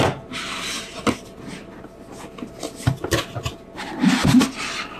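Handling of a rigid cardboard presentation box as its lid is worked open: a sharp scrape and rustle, softer sliding, scattered taps and clicks, and a heavier knock about four and a half seconds in.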